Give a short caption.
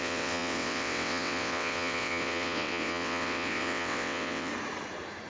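A yellow NS double-deck electric passenger train passing close by at speed.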